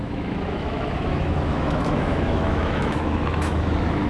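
The 1971 Camaro's 350 small-block V8 idling steadily through its dual straight-pipe exhaust, a low, even rumble.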